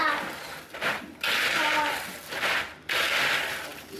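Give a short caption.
Dry cereal being stirred with a wooden spoon in a plastic bowl as melted chocolate is folded through it.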